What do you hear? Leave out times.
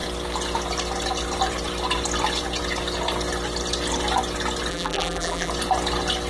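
Water trickling and splashing steadily in an aquarium, with faint scattered drips, over a constant low hum.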